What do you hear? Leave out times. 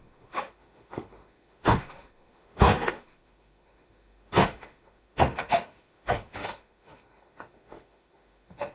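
Plastic body of a portable cassette recorder cracking and crunching under stomping boots: irregular sharp snaps and cracks, about a dozen loud ones among smaller crackles, with short pauses between.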